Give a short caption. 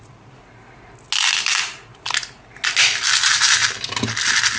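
Small plastic toy flip phone being handled.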